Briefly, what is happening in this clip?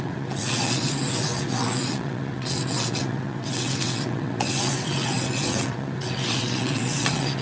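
Irregular rubbing and scratching strokes of a drawing tool across a large sheet of paper, over a steady low electrical hum.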